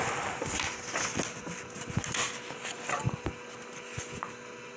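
Scattered light clicks and taps of close handling, thinning out after about three and a half seconds, over a faint steady hum.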